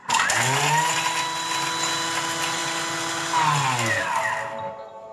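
Thermomix motor spinning up to speed 10 with a rising whine, running steadily for about three seconds while the blades chop fresh coriander, parsley and a garlic clove, then winding down with a falling whine.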